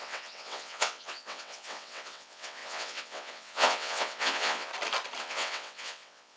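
Plastic tarp crinkling and rustling under puppies' paws as they walk and scramble over it, with a sharp crackle about a second in and a louder stretch of rustling from about three and a half to five and a half seconds in.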